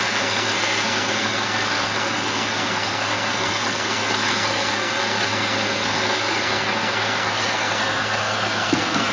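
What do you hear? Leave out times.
Handheld propane torch burning steadily: a continuous, even hiss of the flame that does not change.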